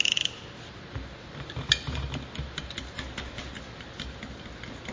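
A box cutter's blade slider ratchets out in a quick run of clicks at the start. Then come faint scraping and scattered light clicks as the blade cuts at the rubber base of a tyre valve stem.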